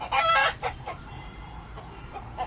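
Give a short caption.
Chickens clucking.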